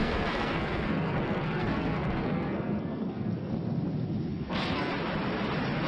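Thunderstorm: a loud thunderclap rolling away over several seconds, then a second clap about four and a half seconds in, over steady heavy rain.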